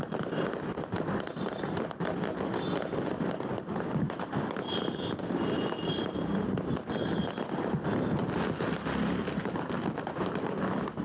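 Diwali fireworks and firecrackers going off all across the town, many bangs and crackles overlapping without a break.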